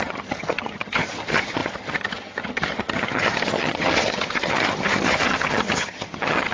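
Black plastic hive wrap rustling and crinkling right at the microphone as the winter jacket is slid down over a beehive, with many small crackles; it stops briefly near the end.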